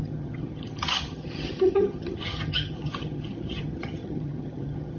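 Close-miked mouth sounds of eating Dungeness crab meat: a string of short wet smacks and clicks, one or two a second, over a low steady background hum.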